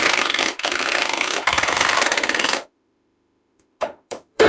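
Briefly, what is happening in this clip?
Small magnetic balls clicking as they snap together, one or two sharp clicks at a time at an irregular pace.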